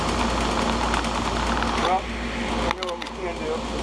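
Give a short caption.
A steady low machine hum, with faint, indistinct voice-like sounds over it.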